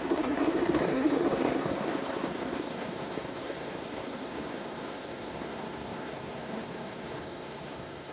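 A power tool's motor running steadily, swelling louder for a moment about half a second in and then settling.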